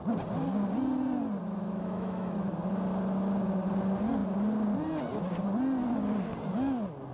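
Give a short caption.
FPV racing quadcopter's motors and propellers whining, heard from the onboard camera, the pitch rising and falling constantly with throttle.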